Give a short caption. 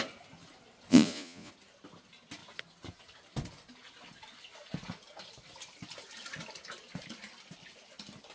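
Spring water running from a hose into a water-filled tub, splashing steadily at a normal, modest flow now that the blocked hose runs freely again.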